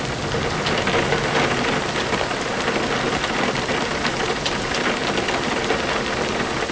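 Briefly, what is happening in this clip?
Steady rain pattering on a windowpane, a dense even hiss of drops.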